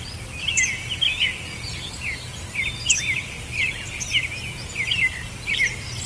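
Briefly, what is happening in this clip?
Dense chorus of small songbirds chirping and twittering without pause, over a steady low hum.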